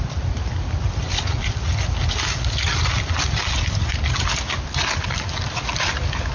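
Dry rustling and crackling of leaves and twigs, a cluster of short sharp crackles through the middle, over a low steady rumble.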